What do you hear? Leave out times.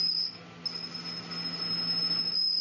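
Metal lathe turning a steel truck axle hub part: a steady machine hum with a thin high-pitched whine from the cutting tool on the metal, which drops out briefly several times.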